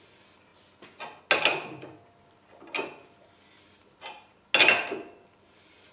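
Metal clanks from a large wrench being worked on the nut and threaded rod of a screw-type chain puller that is pulling out a car's frame rail. Three sharp clanks, about a second and a half apart, each with a brief ring and a fainter knock just before it.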